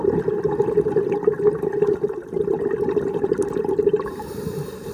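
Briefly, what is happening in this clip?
Scuba diver breathing through a regulator underwater.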